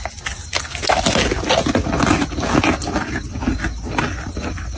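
A white-tailed deer biting into and chewing a cookie: a run of irregular crunches, loudest about a second in.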